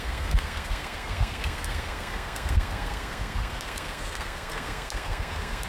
Goldspink Ln, Newcastle upon Tyne, UK - Abandoned playground near goldspink lane
Walking Festival of Sound
13 October 2019
Abandoned playground, underneath play equipment, rain hitting metal.
North East England, England, United Kingdom